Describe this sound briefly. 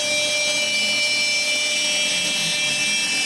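Laguna Swift CNC router's spindle whining steadily as its bit cuts a logo into 1/2-inch plywood.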